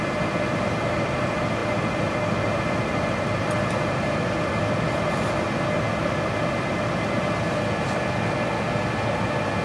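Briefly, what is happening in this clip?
Steady background room noise: a constant hiss with a few faint, unchanging hum tones and no distinct event.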